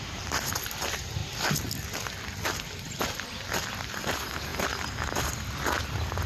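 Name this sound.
footsteps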